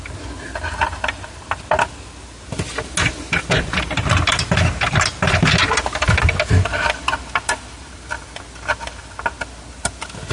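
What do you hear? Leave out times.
Handling noises from a 1/24 scale Nissan Skyline R34 model car: scattered small clicks and knocks as its parts are worked and the model is picked up and tilted in the hand.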